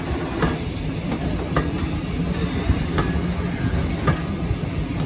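Railway passenger coaches rolling past, their steel wheels rumbling steadily on the track with several sharp clicks about a second apart.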